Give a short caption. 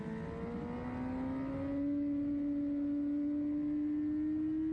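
2007 Suzuki GSX-R750's inline-four engine under way at track speed, heard from on board.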